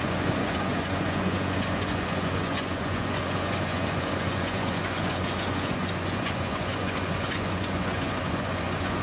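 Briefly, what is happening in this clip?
Tractor engine running steadily under load, pulling a Sumo Versadrill seed drill through stubble, with a constant noisy hiss over a low hum.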